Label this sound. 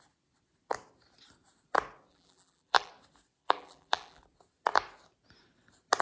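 pop it toy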